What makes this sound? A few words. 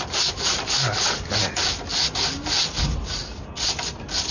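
broom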